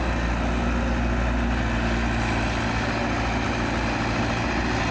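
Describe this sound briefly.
Caterpillar 312 hydraulic excavator's diesel engine running steadily as it digs and loads earth.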